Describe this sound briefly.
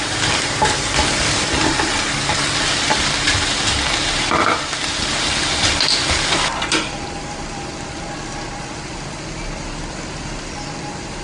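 Food sizzling and bubbling in a frying pan with a little water in it, while a wooden spatula stirs and knocks against the pan several times. Later the sizzling gives way to a quieter steady hum.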